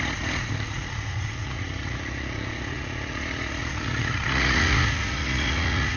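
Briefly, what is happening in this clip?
ATV (quad bike) engine running under way on a rough dirt trail, heard from the rider's helmet.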